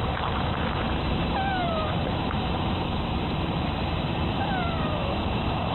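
A cat meowing twice, about three seconds apart, each meow falling in pitch.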